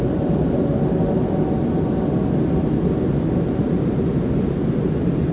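Steady low rumbling noise with no distinct events.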